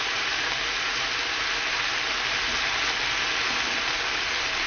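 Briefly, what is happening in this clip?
Cubes of skirt steak searing in hot oil in a frying pan: a steady sizzle as the beef browns. A slotted spatula turns the meat.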